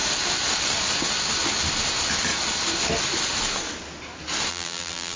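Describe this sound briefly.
Lego Technic electric motors whirring steadily through plastic gears as they turn and tilt the platform.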